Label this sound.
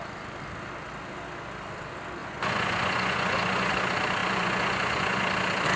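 engine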